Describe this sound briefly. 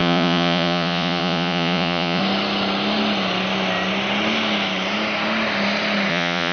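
Turbocharged diesel engine of a green John Deere super stock pulling tractor running flat out under load as it drags the sled. Its engine note holds steady with slight wavers.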